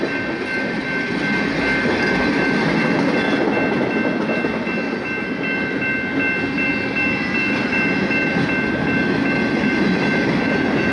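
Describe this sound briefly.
Freight cars rolling past close by: a steady rumble of wheels on rail, with clickety-clack as wheels cross rail joints. A few steady high-pitched tones ring over it.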